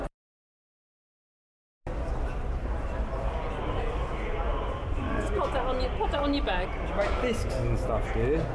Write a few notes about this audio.
One of the consequences of the war on terror and resulting security paranoia as it effected recordists, photographers, film makers and even some tourists in the UK. This law was repealed in 2010 after it had been declared a breach of human rights by the European Court of Human Rights. Today recording in London is being restricted by the increasing privatisation of what was once public space and one has to deal with security guards of buildings and other premises.